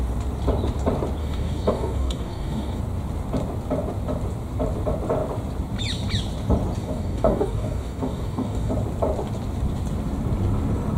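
Light rain pattering and dripping on leaves, a faint scatter of soft irregular ticks. A bird gives a brief high call about halfway through.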